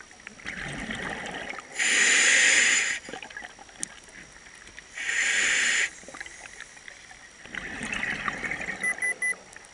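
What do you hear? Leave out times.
A scuba diver breathing through a regulator underwater.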